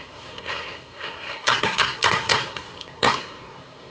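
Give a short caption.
Paintball markers firing in short sharp pops: two shots early on.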